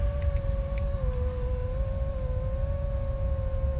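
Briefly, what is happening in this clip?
iFlight Nazgul5 HD 5-inch FPV quadcopter in flight: its brushless motors and props give a steady whine whose pitch wavers gently up and down with throttle.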